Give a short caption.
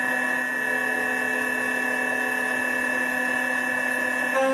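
CNC machine cutting an aluminium part.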